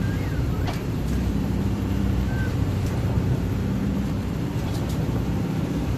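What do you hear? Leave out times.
Pilot boat's engines running steadily under way, a loud, even low drone heard from inside the wheelhouse.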